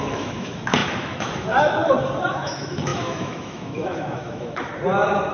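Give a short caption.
Badminton rackets striking a shuttlecock in a men's doubles rally.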